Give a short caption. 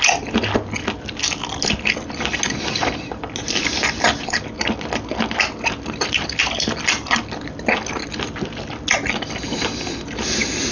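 Close-miked chewing of boiled webfoot octopus.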